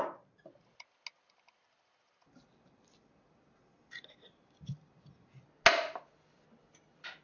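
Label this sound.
screwdriver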